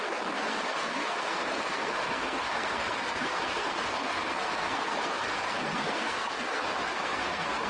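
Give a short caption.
Shallow stream rushing over a rocky riffle.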